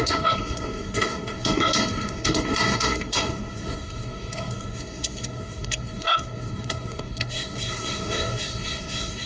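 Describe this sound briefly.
White-fronted capuchin monkey giving a few short squeaky chirps.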